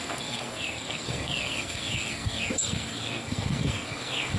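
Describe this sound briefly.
Birds chirping faintly outdoors.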